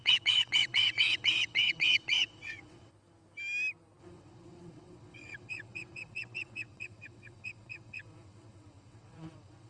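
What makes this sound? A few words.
osprey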